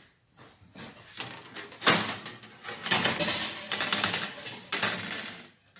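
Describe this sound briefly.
Hands working on a plastic kayak deck, with irregular scraping, rustling and handling noise as 1/4-inch plastic irrigation tubing and its pull wire are drawn through a hole in the hull.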